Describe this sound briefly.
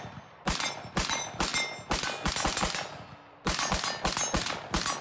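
Rapid semi-automatic fire from an AR-15 short-barrelled rifle with a 7-inch 5.56 barrel and a muzzle brake.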